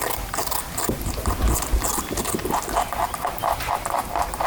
Court-St.-Étienne, Belgique - Rabbit eating
Clovis the rabbit is eating some carrots.